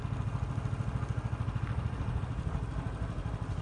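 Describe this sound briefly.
Vehicle engine running steadily on the move, with a fast, even low pulsing.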